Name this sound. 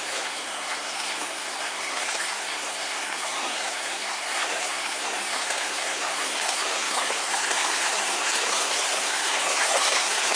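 creek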